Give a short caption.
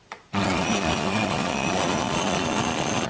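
Bean-to-cup coffee machine at work: a few clicks as the mug is set in place and the machine started.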